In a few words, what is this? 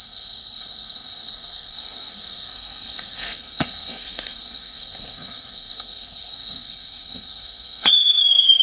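firework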